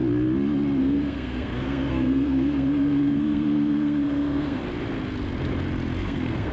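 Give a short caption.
Motocross bike engine revving hard and easing off again and again as it is ridden around a dirt track.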